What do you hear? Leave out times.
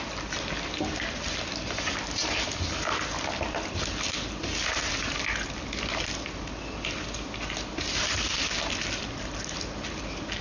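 Raw chicken pieces being hand-mixed in frying-mix batter in a large pot with a plastic-gloved hand: irregular wet squishing and crackling.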